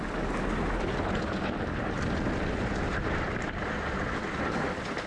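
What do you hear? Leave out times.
Rushing wind on the microphone and tyre noise from a downhill e-bike ride, with a few sharp clicks and rattles.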